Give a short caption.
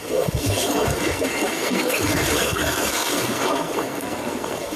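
Small sea waves lapping and washing against the rocks of a breakwater.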